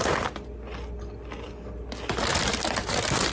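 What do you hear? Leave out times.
Doritos tortilla chips being bitten and crunched close to the microphone, mixed with the crinkling of the foil chip bag being handled.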